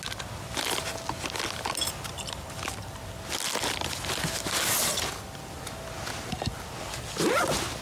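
Gloved hands rummaging in a fabric rucksack and pulling out food packets and jars: rustling of the bag and crinkling plastic packaging, with a few light knocks. The loudest rustles come about three and a half seconds in and near the end.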